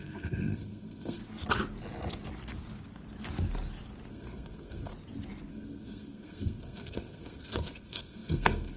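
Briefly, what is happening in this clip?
Firm green slime being squeezed and torn apart by hand: scattered soft crackles, clicks and short tearing sounds.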